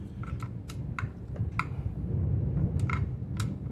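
Steel screwdriver clicking and clinking against screws and the metal engine casing of a 125cc pit bike as its screws are checked and tightened: about eight irregular sharp clicks, several with a brief metallic ring, over a low background rumble.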